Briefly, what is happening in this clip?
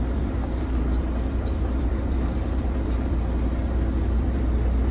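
Truck's engine running with a steady low rumble, heard from inside the cab while the truck is driven and steered.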